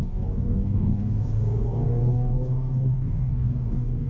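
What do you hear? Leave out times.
Mazda MX-5 ND's 1.5-litre Skyactiv-G four-cylinder engine through a Goodwin Racing Super-Q twin-tip exhaust, heard from inside the cabin, revving up under load and easing off several times over a steady low road rumble.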